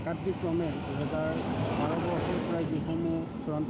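A man speaking in short phrases, over steady background noise.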